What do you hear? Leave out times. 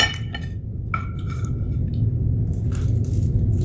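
Chopsticks clicking and clinking against plates, with eating sounds, over a steady low hum.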